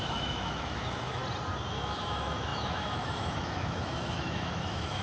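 Steady outdoor background noise: a low rumble of distant road traffic, with a few faint high thin tones over it.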